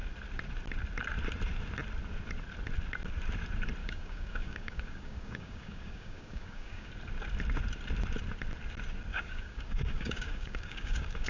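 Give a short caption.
Mountain bike descending a rocky dirt trail: tyres running over dirt and loose stones and the bike rattling.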